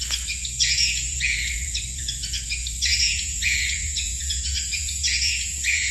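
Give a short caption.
Swiftlets twittering around a swiftlet house: dense, rapid, overlapping chirps that go on without a break. A steady high whine runs underneath.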